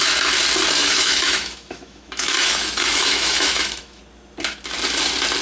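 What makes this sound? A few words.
spices pouring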